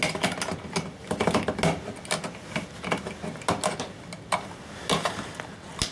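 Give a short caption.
Plastic clicking and snapping as a Toshiba laptop keyboard is levered out of its retaining clips with a small screwdriver and a Stanley knife blade, the keys clacking as it flexes. Irregular sharp clicks throughout.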